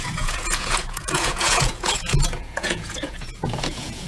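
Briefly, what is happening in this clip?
Trading-card packs being handled and a foil pack wrapper crinkling and tearing open by hand, with a few light knocks as the box and packs are moved.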